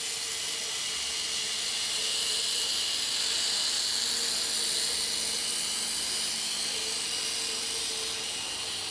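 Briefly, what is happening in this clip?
Z gauge model train running on the layout.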